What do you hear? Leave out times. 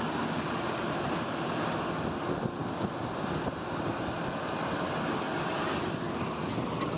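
New Holland combine harvester running steadily while cutting wheat, its engine and threshing machinery making a continuous, even drone heard from the cab.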